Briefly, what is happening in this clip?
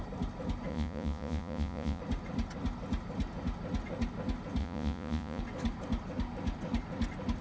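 1919 Fairbanks Morse 75 hp two-cylinder diesel engine running steadily.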